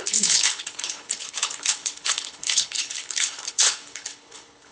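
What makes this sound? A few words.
candy wrapper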